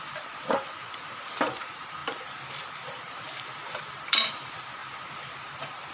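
Screwdriver prying the metal lid off a gallon paint can: several sharp metallic clicks and pops as the rim gives, the loudest about four seconds in.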